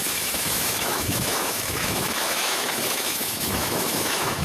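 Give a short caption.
Skis scraping and hissing over chopped spring snow during a downhill run, mixed with wind noise on the microphone, with a few sharp knocks along the way.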